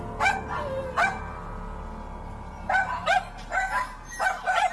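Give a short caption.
Dog yelping and howling in distress while a cougar holds and bites it.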